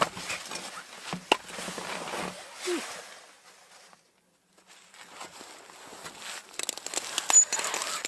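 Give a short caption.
Split firewood clattering and knocking as chunks are tossed onto a woodpile, many sharp wooden knocks in quick succession.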